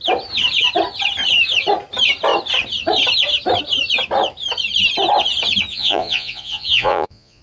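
A flock of hens and bantam chickens clucking and calling in quick, overlapping succession as they settle on their roost for the night. The calling cuts off abruptly near the end, leaving only faint chirps.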